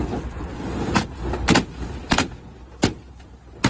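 Latex balloons of a garland being burst one after another inside a car's cargo area: five sharp pops, about half a second to a second apart.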